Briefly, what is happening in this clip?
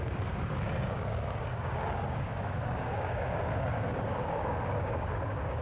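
Finnish Air Force F/A-18 Hornet fighters taking off, their twin General Electric F404 jet engines running in afterburner. The result is a loud, steady jet noise with a rough crackle as the jets accelerate down the runway and climb away.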